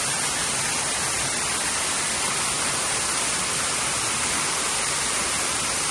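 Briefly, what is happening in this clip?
Waterfall: a steady rush of falling water.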